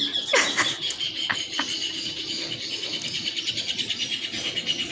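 A steady, high, rapidly pulsing insect trill that sinks slightly in pitch, with one sharp click about half a second in and two fainter ticks a second later.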